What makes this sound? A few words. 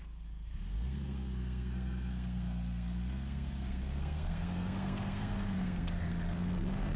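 jeep engine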